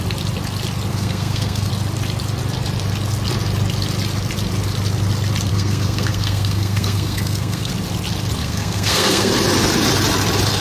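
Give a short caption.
Water trickling and pouring into the steel buckets of Richard Huws's kinetic bucket fountain as they fill from the pipes.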